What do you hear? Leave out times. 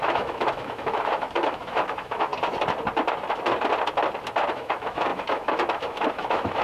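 Heavy rain pattering on a VW Beetle's metal roof, heard from inside the car.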